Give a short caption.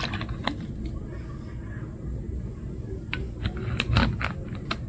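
Irregular clicks, knocks and scrapes of small objects being handled, over a steady low background noise.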